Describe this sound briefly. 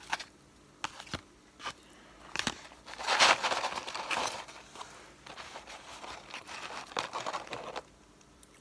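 Eating and food-packaging handling: chewing on fries, with irregular crinkling, rustling and knocks of McDonald's cardboard fry cartons and a sandwich box being moved about.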